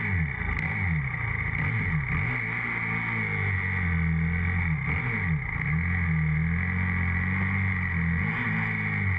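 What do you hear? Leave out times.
125cc grass-track motorcycle engine on a stationary bike, revved up and down again and again in quick blips, its pitch swooping and falling back toward idle.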